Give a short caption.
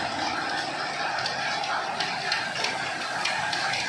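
Hailstorm: heavy rain falling with a steady hiss, dotted all through with sharp clicks of hailstones striking.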